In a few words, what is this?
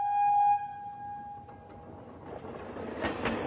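train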